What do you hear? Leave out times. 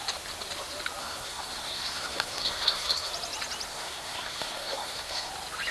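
African wild dogs calling at a kill.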